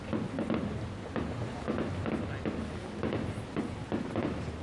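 Fireworks display: aerial shells bursting in an irregular series of sharp bangs, about two or three a second, over a low rumble.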